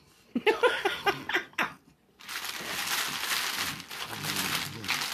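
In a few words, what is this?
paper wrapper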